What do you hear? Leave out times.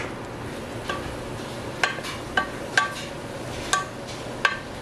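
Chopped onions and bell peppers sizzling in butter and oil in a stainless steel sauté pan as they cook down, stirred with a wooden spoon that knocks against the pan about a dozen times, each knock ringing briefly.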